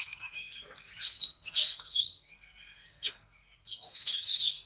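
Baby macaque crying in a tantrum: shrill, high-pitched screams in several separate bursts, the longest and loudest near the end.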